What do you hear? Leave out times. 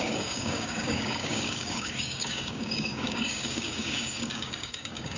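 Plastic Transformers Wheeljack toy being transformed by hand: a run of small clicks and knocks as its joints are turned and panels folded.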